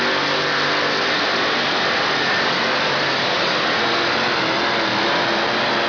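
Pulling truck's engine running hard and loud at high revs as it drags a weight-transfer sled down the pulling track, a steady roar with a held engine tone over the second half.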